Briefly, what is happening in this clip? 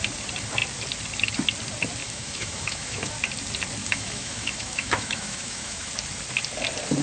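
Street-food stall ambience.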